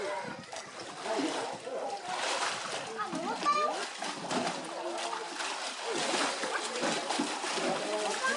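Water splashing and sloshing as a polar bear plays with a plastic jerry can and wades through its pool, with onlookers' voices, children among them, chattering throughout.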